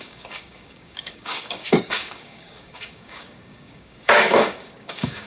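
Wrench clicking and clinking on the transmission's plastic output speed sensor and the metal case as the sensor is loosened: scattered light clicks, a sharper clink about two seconds in, and a louder clatter about four and a half seconds in.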